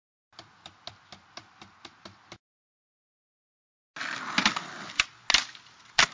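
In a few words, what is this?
skateboard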